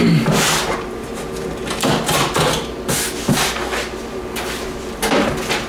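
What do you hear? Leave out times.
Box cutter slicing packing tape on a cardboard box.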